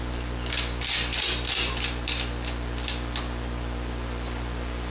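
A scatter of light clicks and taps from fingers handling the fused wire and connector at a deep-cycle battery's positive terminal, over a steady low hum. The clicks thin out about halfway through.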